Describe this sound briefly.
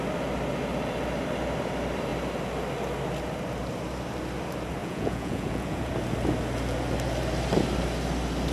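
A steady low engine drone at idle.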